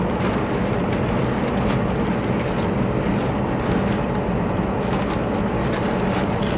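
A steady low hum, with faint, scattered rustles and scratches from kittens moving over cardboard and tissue paper.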